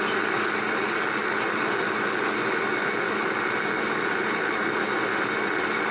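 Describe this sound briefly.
Countertop blender motor running steadily with a constant hum as it purées onion and tomato with a little water.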